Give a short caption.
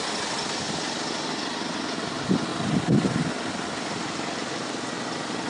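A car engine idling steadily.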